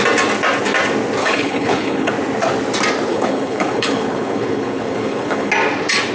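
A spatula clanks and scrapes against a big wok as a large batch of vegetable capcay is stirred to work in cornstarch slurry that thickens the sauce. The knocks come irregularly, two or three a second at first and sparser later, over a steady hum.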